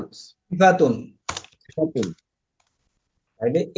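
A man speaking in short, broken phrases, with computer keyboard typing; the voice drops out for about a second past the middle and resumes near the end.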